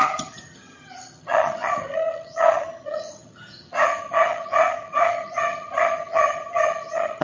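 A dog barking in short, evenly spaced barks: a few scattered at first, then a steady run of about two to three barks a second from about halfway in.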